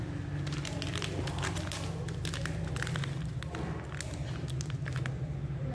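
Plastic snack packet crinkling and crackling as it is picked up and handled, a quick run of crackles for a few seconds, over a steady low hum.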